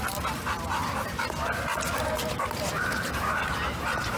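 A dog panting, with a few faint clicks scattered through.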